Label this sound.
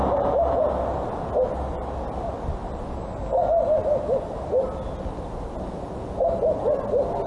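hooting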